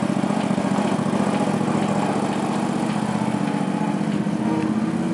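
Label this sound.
truck engine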